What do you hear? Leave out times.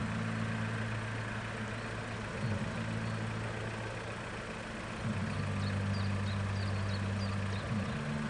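Engines of waiting cars idling.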